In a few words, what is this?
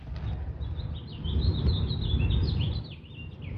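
bird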